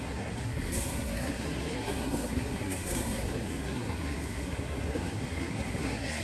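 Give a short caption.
BNSF double-stack intermodal freight train rolling past at a grade crossing: steady running noise of the container well cars, with wheels clicking over rail joints and a few sharp clanks scattered through.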